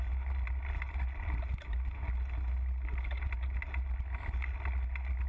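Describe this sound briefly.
Wind rumbling on an action camera's microphone while a mountain bike rides rough singletrack, with scattered clicks and rattles from the bike and tyres over the ground.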